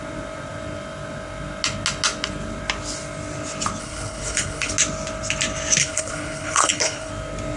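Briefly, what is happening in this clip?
Small plastic toy pieces clicking and tapping as gloved hands handle them.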